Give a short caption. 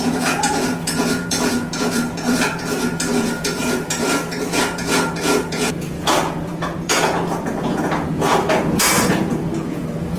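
Hand file rasping back and forth over the rusty steel poll of an old axe head clamped in a bench vise: a quick, continuous run of strokes that wears down the pitted surface.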